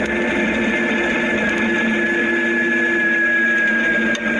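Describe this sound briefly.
Zero DSR electric motorcycle riding on a gravel road: the electric motor and drive give a steady whine that slowly falls in pitch, over the hiss of tyres on gravel.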